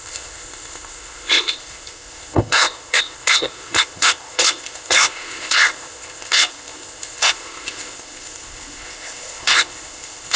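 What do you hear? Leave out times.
Food sizzling on skewers over hot charcoal.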